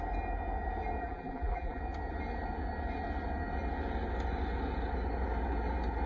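Kansas City Southern diesel locomotives of a freight train passing close by, a steady heavy rumble of engines and wheels on the rails. Faint sharp clicks come about every two seconds.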